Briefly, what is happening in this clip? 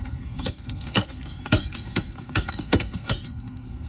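A blade chopping into a green bamboo stalk: about a dozen sharp, irregular strikes.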